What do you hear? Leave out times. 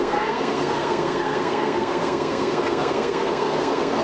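Steady mechanical hum of a passenger elevator, with a low even drone, under people talking quietly.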